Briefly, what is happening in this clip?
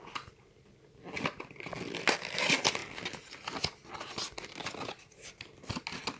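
A small cardboard medicine carton being handled and opened, with its folded paper leaflet: irregular rustling, crinkling and scraping of cardboard and paper, broken by short sharp clicks and taps.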